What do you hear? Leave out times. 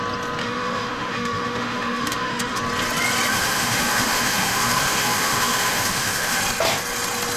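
Electric stand mixer running with a steady motor whine, its wire whisk beating chocolate batter in a stainless steel bowl.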